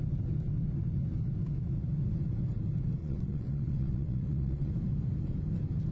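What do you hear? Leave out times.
Jet airliner cabin noise during the climb after take-off: the engines and rushing air make a steady, loud, low rumble inside the cabin.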